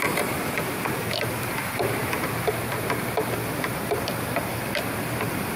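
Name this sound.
clicks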